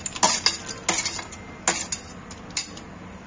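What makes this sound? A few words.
spoon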